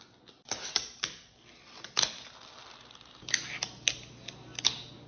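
Fingerboard popping and landing on granite and stone: sharp separate clacks of the small board's deck and wheels striking the hard surface. A low steady hum begins about halfway through, and the clacks come in a quicker run after it.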